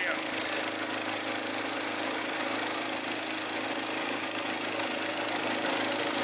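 Branco 6.5 hp single-cylinder four-stroke gasoline engine running steadily at speed, driving a small river boat.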